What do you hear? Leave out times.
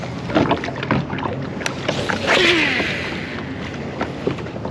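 A cast and retrieve with a baitcasting rod and reel, heard over steady wind and water noise.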